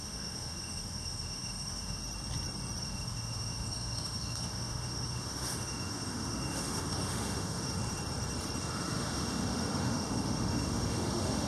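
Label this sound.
insects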